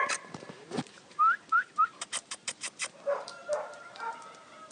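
Hellenic Hound puppies whining and whimpering: a loud cry at the start, then three short rising squeaks about one and a half seconds in, and softer whines later, with sharp clicks in between.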